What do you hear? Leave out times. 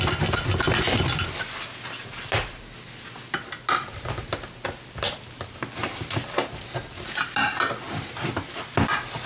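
Steel hand-held hole punch clicking and crunching as it bites into a tin can's lid.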